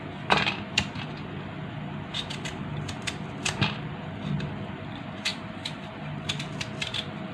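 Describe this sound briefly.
Kitchen knife paring the green skin off a watermelon rind: irregular sharp cutting clicks and scrapes.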